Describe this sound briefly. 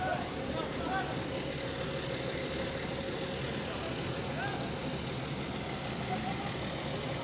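Diesel engine of a fire-fighting water tanker truck running steadily, a continuous low drone with a faint steady whine over it. Voices come and go in the background.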